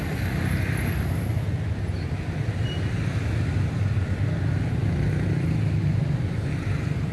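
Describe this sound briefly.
Steady low rumble of background noise that barely changes.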